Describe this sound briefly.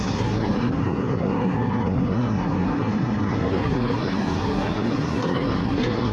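Diesel engines of an Isuzu dump truck and a Volvo EC210B excavator running steadily at a worksite, with scattered clanks and knocks.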